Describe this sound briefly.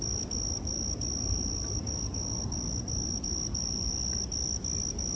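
Cricket chirping steadily in a high-pitched, rapid, even pulsing, over a low background rumble.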